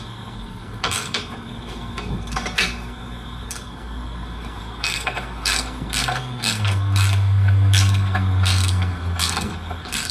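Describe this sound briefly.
Ratchet and 10 mm socket clicking in short, irregular runs as nylock nuts are tightened onto bolts.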